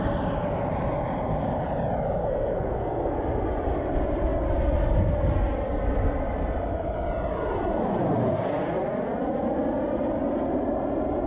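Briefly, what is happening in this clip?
KingTech K80G2 model jet turbine in an MB-339 model jet, running steadily in flight as the jet makes low passes.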